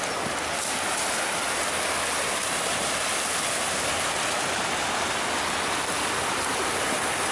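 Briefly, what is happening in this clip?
Whitewater rushing steadily down an artificial slalom channel, an even roar of churning water.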